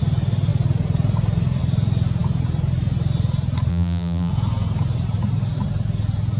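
A small engine running steadily, a low pulsing hum, with a steady high hiss above it.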